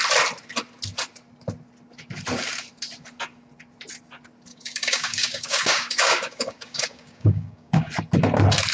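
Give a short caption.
Card-pack wrappers and cards being handled.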